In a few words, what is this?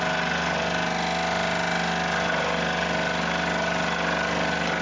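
drill press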